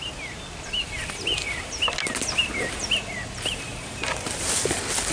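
A small bird calling over and over: about nine short chirps, each dropping in pitch, across the first three and a half seconds, with a few sharp clicks among them. A rustling noise builds near the end.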